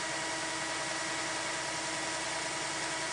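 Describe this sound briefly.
Kubota DC-70G combine harvester's diesel engine running steadily while its unloading auger delivers grain from the spout into a sack: a steady machine drone with constant whining tones.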